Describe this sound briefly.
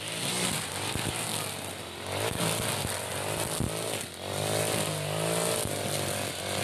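iPower EH40 40cc four-stroke backpack brush cutter running with a nylon line trimmer head, cutting through grass and weeds; the engine revs rise and fall as the line bites in, over a steady high hiss with scattered sharp ticks.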